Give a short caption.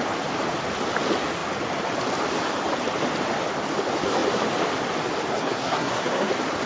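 A steady low hum with a faint held tone.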